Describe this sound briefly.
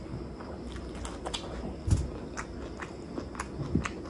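Close-miked chewing and wet mouth sounds of a person eating chicken heart, liver and gizzard curry with rice by hand, with many short smacks and clicks as she chews.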